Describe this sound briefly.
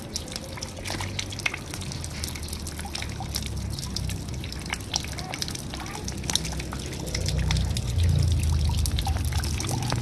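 Water splashing down into a bucket full of water, a continuous splattering trickle with many small drop splashes, over a low rumble.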